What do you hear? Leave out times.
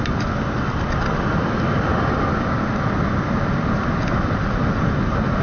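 Steady rush of wind and tyre noise from a bicycle coasting fast downhill on asphalt, with wind rumbling on the microphone.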